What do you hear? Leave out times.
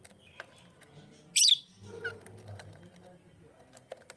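Pet lovebirds chirping.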